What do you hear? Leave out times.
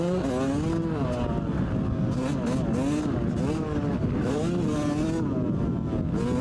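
Yamaha YZ250 two-stroke motocross engine under hard riding, its pitch rising and falling again and again as the throttle is worked, with wind rushing over the microphone at speed.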